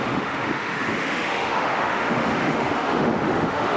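Road traffic on a busy four-lane arterial road: a steady rush of car tyres and engines going by, getting a little louder toward the end.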